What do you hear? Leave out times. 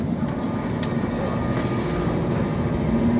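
115-series electric train's MT54 traction motors pulling away from a stop, heard from the cab. The motor tone rises in pitch and the running noise grows as the train gathers speed.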